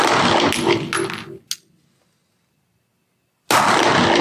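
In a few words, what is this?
pistol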